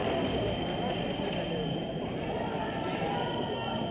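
Indistinct chatter of many people in a large hall, with a steady faint high-pitched whine over it.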